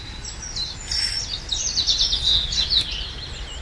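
A small bird singing faintly, a fast run of high chirping notes. There is a short hiss of noise about a second in.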